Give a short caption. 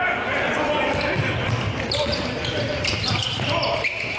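Basketballs bouncing on a hardwood gym floor during a full-court scrimmage. Constant overlapping voices from players and onlookers echo through the large gym.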